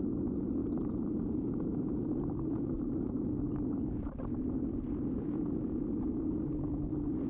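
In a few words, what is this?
wind noise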